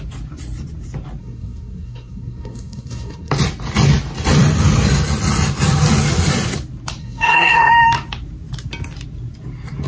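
Cardboard tear strip being ripped along the top of a shipping box: a rough tearing noise a few seconds long. Near the end comes a short high squeal of under a second.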